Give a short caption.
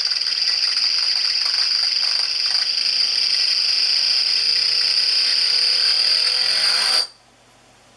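A DIY Euler's disc, a tungsten carbide ring with a brass core, spinning and rolling on a glass mirror, making a loud, high, steady ringing whir with a sliding undertone.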